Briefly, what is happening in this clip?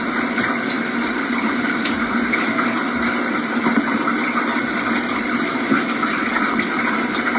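Steady rushing hiss of an old camcorder tape's background noise, with a few faint ticks.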